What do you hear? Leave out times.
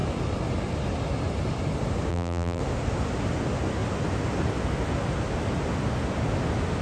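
Heavy flow of water pouring down the stepped stone spillway of a large masonry dam.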